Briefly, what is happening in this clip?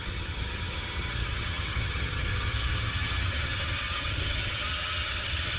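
Racing go-kart engine heard onboard, its pitch rising and falling as the kart accelerates and slows for corners, over a steady hiss.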